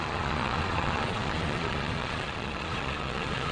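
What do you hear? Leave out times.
A motor vehicle's engine running steadily at low revs, its pitch shifting a little as it moves the car on a tow rig.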